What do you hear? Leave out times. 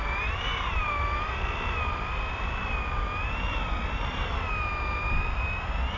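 Blade 120 SR micro RC helicopter's electric motors and rotors whining steadily, the pitch wavering up and down with the throttle as it flies and hovers.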